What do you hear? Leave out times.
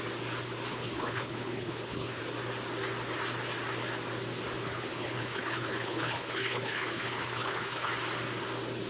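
Pet grooming dryer blowing a steady rush of air over a wet dog's coat, with a constant motor hum underneath; the hiss of the air wavers as the nozzle is moved over the fur.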